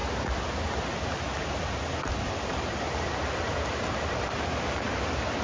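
Steady rushing of flowing water, an even hiss, with a couple of short sharp taps, the loudest about two seconds in.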